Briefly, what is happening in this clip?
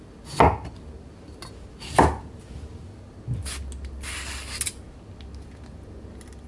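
Three sharp knocks of a spoon against a small glass bowl, each with a brief ring.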